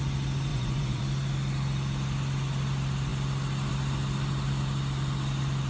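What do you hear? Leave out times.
Helicopter engine and rotor drone heard from inside the cabin: a loud, steady hum that does not change.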